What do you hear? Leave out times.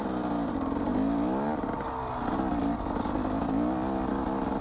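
Enduro dirt bike engine ridden hard, revving up and dropping back again and again under the throttle.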